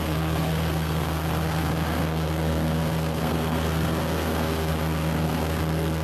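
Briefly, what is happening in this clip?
An Aviat Husky's four-cylinder Lycoming engine and propeller droning steadily in cruise flight, heard inside the cockpit.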